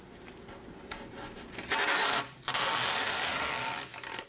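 Masking tape being pulled off the roll and laid down: two noisy rips, a short one about two seconds in and a longer one right after it.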